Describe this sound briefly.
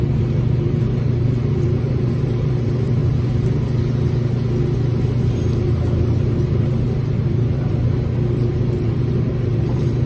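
A steady low mechanical hum holding a few steady low tones, with a handful of faint clicks over it.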